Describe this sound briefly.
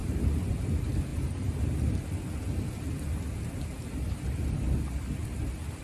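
Thunder rumbling long and low over a steady hiss of rain during a summer thunderstorm.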